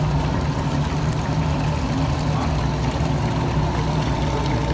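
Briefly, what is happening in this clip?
Motorboat outboard engines running steadily, a continuous drone with a deep hum under it.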